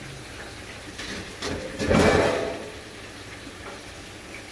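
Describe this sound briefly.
Hot oil sizzling steadily in an electric deep fryer.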